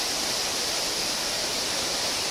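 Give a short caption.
The Kuk Karauk waterfall in full flow, water pouring and crashing over rock ledges. It makes a steady, dense rush with no breaks.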